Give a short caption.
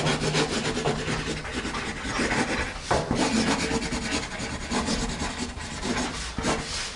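A Paper Mate EverStrong wood-cased graphite pencil scratching across paper as it writes cursive, in short irregular strokes with brief pauses between letters and words.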